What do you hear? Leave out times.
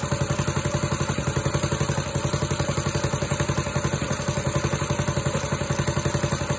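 Small single-cylinder engine on a walk-behind garden tractor idling steadily, warming up after a cold start.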